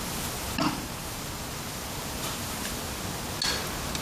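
Two short, light clicks, about three seconds apart, as a plastic oil bottle is handled and set down beside a rotary vane vacuum pump after topping up its oil. Quiet room between them.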